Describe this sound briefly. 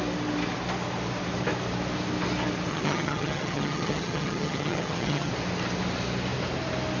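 Kobelco SK200 hydraulic excavator's diesel engine running steadily under working load as it digs and swings. Occasional knocks stand out over the engine.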